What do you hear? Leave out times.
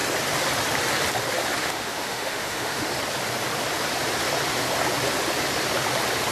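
A stream's running water rushing steadily.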